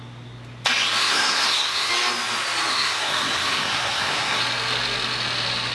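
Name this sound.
biscuit joiner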